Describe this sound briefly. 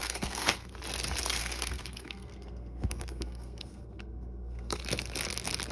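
Plastic bread bag of bagel thins crinkling as it is handled and turned over.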